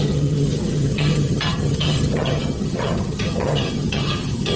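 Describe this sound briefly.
Diced sucuk sausage sizzling on a hot flat steel griddle, with frequent sharp clacks and scrapes of a metal spatula chopping and turning it, over a steady low hum. The clacks come less often in the later part.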